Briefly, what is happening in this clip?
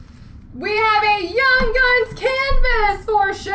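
Plastic wrapping on hockey card boxes and packs crinkling and tearing as they are opened by hand: a run of irregular sharp crackles with short pauses.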